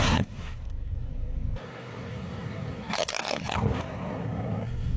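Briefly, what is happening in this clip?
Car tire rolling over and crushing one object after another: paper and plastic food packaging crackling, crunching and splitting under the weight.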